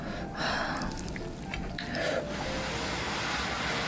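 Close-up eating sounds: a long wet slurp as a big mouthful of jjapaghetti noodles is sucked in, with a single sharp click about two seconds in.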